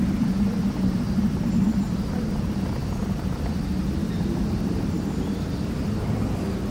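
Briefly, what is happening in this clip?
A steady low hum with faint, short high chirps now and then.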